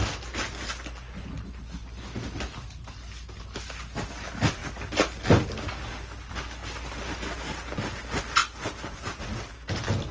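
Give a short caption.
Bubble wrap and plastic packaging crinkling and crackling as an item is wrapped by hand and slid into a bubble mailer.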